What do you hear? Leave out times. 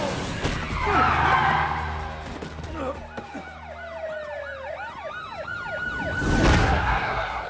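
Several sirens wailing and yelping at once, their pitches sweeping up and down and overlapping.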